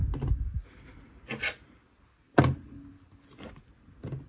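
Hard plastic card holders being handled and set into clear plastic display stands: a soft rustle of handling, then a few separate light clicks and taps, the sharpest about two and a half seconds in.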